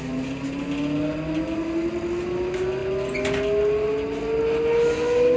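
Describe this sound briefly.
ScotRail Class 334 electric train's Alstom Onix traction motors whining as the train accelerates, the whine rising steadily in pitch throughout, over a low rumble of the running gear, heard from inside the passenger carriage.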